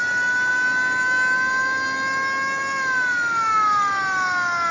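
Recording of a World War II Japanese air raid siren played back: a wailing tone that rises in pitch, holds high for about three seconds, then falls over the last two seconds.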